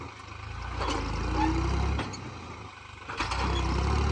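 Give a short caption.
New Holland 3630 tractor's diesel engine labouring in repeated revving surges while it pulls a loaded manure trolley through soft soil.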